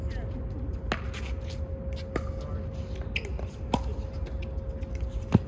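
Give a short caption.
Pickleball rally: sharp pops of paddles hitting the hard plastic ball, about a dozen irregularly spaced hits.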